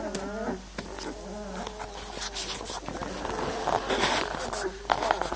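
Young puppies whimpering and squeaking in thin, wavering calls, with scuffling and clicks as they crawl over one another.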